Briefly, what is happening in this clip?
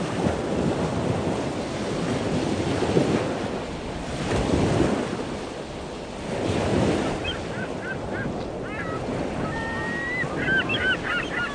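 Atlantic Ocean surf breaking on the beach.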